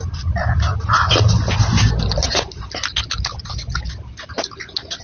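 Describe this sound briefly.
A metal spoon clinking and scraping against a ceramic plate of chicken porridge, with soft eating sounds between.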